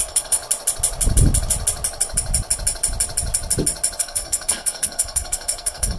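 DH48S-S 24 V timer relay switching at its fastest 0.1-second setting, clicking rapidly at about ten clicks a second, over a steady whine from the power supply feeding the switched load. Two dull low thumps come about a second in and about three and a half seconds in, and the clicking stops near the end.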